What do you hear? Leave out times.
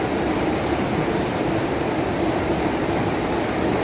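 Fast-flowing mountain river rushing over rocks: a steady, even sound of moving water.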